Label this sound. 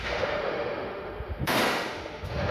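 rifle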